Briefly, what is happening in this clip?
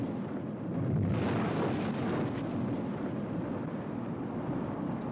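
Gale-force wind and breaking seas rushing around a small open boat, heavy on the microphone.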